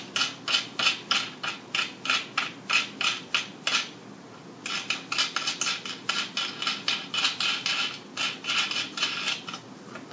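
A small screwdriver twisted back and forth against a screw in a board, making rhythmic metallic rasps about three a second, in three runs with short pauses between them.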